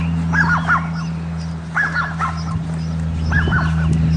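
Birds calling, fowl or geese by the sound: short honking calls in twos and threes, repeated about every second and a half, over a steady low hum.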